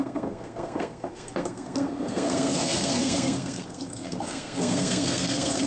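Water pouring and splashing into a plastic basin as a soaked beach towel is wrung out by hand, with squelches and drips of the wet fabric at first, then two spells of streaming water, about two seconds in and again about four and a half seconds in.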